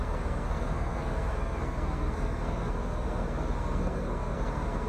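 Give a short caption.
Steady outdoor background noise with a low rumble, with no distinct event standing out.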